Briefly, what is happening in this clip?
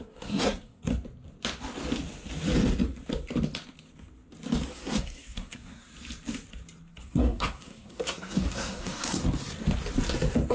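Cardboard shipping box being opened: packing tape slit with a box cutter, flaps pulled back and papers and foam packing shifted, making irregular scrapes, rustles and sharp knocks.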